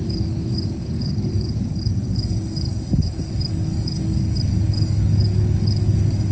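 Distant jet engines of a FedEx twin-engine widebody freighter at takeoff power as it lifts off: a low rumble that grows louder past the middle and eases near the end. Crickets chirp in steady, regular pulses over it, and there is a single brief knock about three seconds in.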